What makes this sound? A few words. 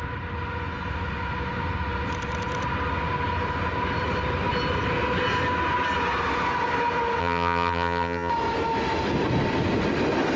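freight train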